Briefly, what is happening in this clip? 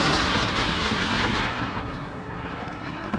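Wind buffeting the microphone in the open bed of a moving pickup truck, a heavy rumbling rush mixed with road noise.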